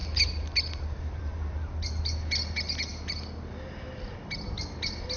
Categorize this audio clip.
Sound effects > Animals